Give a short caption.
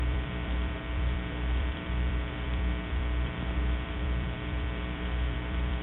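Steady electrical mains hum on an old narrow-band recording.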